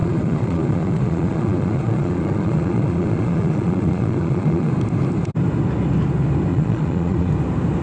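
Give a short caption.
Steady in-flight cabin noise of a Boeing 747-400, a constant low rumble of engines and airflow heard through the cabin.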